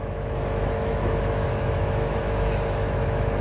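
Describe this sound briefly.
Steady low hum with a faint even hiss of water running into a half-filled aquarium.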